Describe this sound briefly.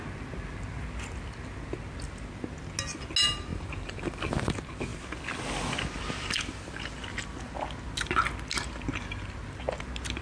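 A person chewing a mouthful of spicy stir-fried instant noodles: faint, soft mouth sounds with scattered small clicks.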